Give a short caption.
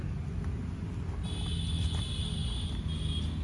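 Diesel tractor engine running steadily with a low rumble.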